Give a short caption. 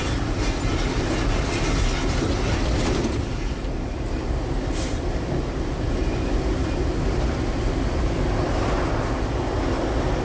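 Inside a truck cab on the move: the diesel engine and tyres give a steady low rumble, with the cab jostling.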